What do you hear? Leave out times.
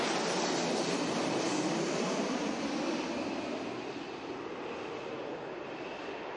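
An aircraft passing overhead.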